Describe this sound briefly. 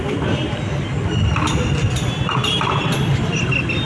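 Footsteps of sandals on concrete: scattered sharp slaps at uneven spacing.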